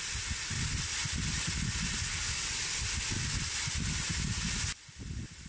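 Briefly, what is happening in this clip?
Minced meat and vegetables sizzling loudly in oil in a cast-iron kazan while a metal skimmer stirs them, with an irregular low rumble underneath.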